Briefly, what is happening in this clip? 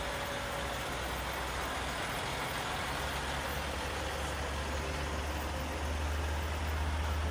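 Semi trucks in a parade: diesel engines running and air horns tooting.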